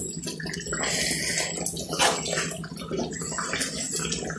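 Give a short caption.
Thick prawn curry gravy bubbling in a nonstick kadai while a silicone spatula stirs it: wet sloshing with a few light knocks against the pan.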